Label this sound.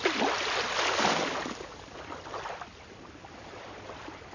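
ocean waves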